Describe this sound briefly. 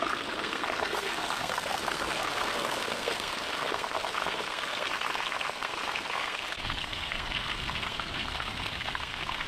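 Hot oil sizzling steadily in a wok, a dense frying hiss.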